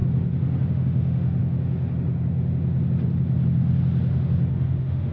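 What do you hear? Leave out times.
A boat's engine running with a steady low drone, heard from on board a small boat, with an even hiss above it.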